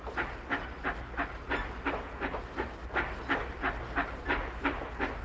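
Loaded rail trams rolling along narrow-gauge track: a steady clickety-clack about three times a second over a low rumble.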